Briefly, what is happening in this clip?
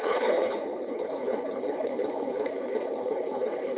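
HengLong RC Sherman tank's built-in sound unit playing a simulated tank engine through its small speaker, mixed with the whir and rattle of its drive.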